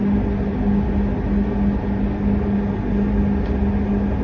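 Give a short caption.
Steady low machine hum with a constant drone and a faint rumble beneath, as from equipment running in the room.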